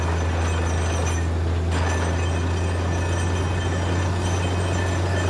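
Truck-mounted borewell drilling rig running steadily under load: a deep, constant engine and compressor drone with a loud hiss of air and spray as mud and water are blown out of the borehole. The hiss thins briefly about one and a half seconds in.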